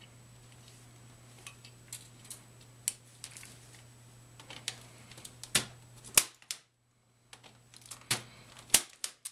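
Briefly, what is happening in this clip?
Spring-loaded 110 punch-down tool with a cutting blade snapping repeatedly as it seats Cat 6 wires into the IDC contacts of a Leviton 110-style patch panel and trims off the excess. Dozens of sharp clicks at an uneven pace, often several in quick succession.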